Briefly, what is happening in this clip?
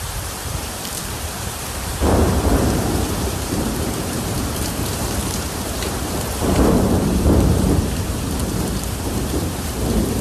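Heavy rain falling steadily, with rolling thunder.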